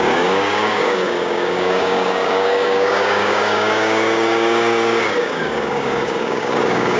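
Craftsman (Troy-Bilt) B215 two-stroke gas leaf blower engine running: it revs up in the first second, holds at high speed, then drops back to a lower idle about five seconds in.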